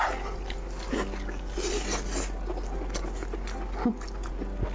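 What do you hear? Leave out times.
Close-miked mukbang eating sounds: two people slurping and sucking stringy filling out of stuffed meat balls in chili sauce, with wet chewing and mouth clicks.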